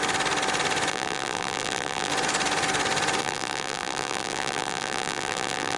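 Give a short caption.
Steady mechanical whirring with hiss and a constant high whine, unchanging throughout.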